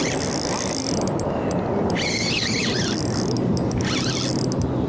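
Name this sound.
fishing reel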